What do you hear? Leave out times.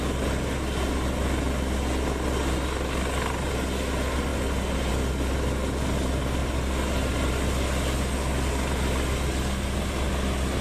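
Airbus EC175 helicopter running on the ground with its rotors turning, a loud, steady beat of rotor and turbine.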